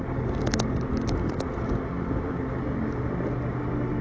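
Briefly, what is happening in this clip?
Axial Ryft radio-controlled truck driving over sand: a steady low drivetrain and motor hum, its pitch rising and falling a few times, with scattered sharp clicks, heard from a camera mounted on the truck.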